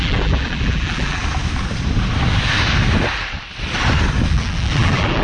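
Wind buffeting a pole-mounted action camera's microphone as a snowboard rides down the slope, with the hiss of the board scraping over the snow swelling and fading several times through the turns.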